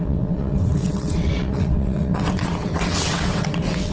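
Plastic bags crinkling faintly as hands handle the aluminium oil pumps, with one sharp click about three seconds in, over a steady low hum.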